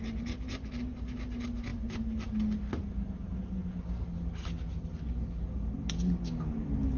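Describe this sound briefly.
Small metal pick scraping and clicking along the edge of a Google Pixel's midframe, a quick irregular series of sharp ticks and scratches, with a low drifting hum underneath.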